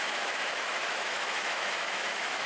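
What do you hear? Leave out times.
Heavy rain falling steadily, a loud, even hiss that does not let up.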